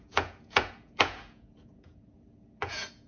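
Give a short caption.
Kitchen knife chopping garlic cloves on a wooden cutting board.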